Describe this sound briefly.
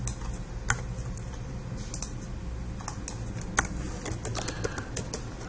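Typing on a computer keyboard: irregular key clicks.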